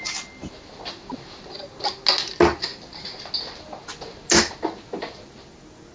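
Steel-tip darts striking a Winmau bristle dartboard: two sharp thuds about two seconds apart, the second the louder, and a third just at the end. A brief high beep sounds at the very start.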